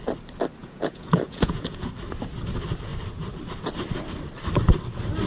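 A hooked lookdown (moonfish) flapping on the line against the fibreglass side of the boat: a run of irregular slaps and knocks over a low rumble, which swells near the end as the fish is swung aboard.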